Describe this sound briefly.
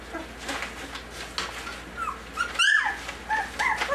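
Four-week-old puppies whimpering and squeaking as they play-fight.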